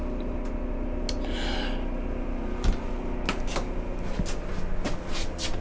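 Light scattered clicks and knocks with a brief rustle, the handling noise of someone moving about inside a motorhome, over a steady low hum. The clicks come more often in the second half.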